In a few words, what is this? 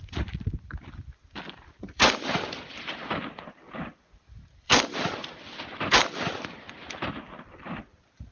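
rifle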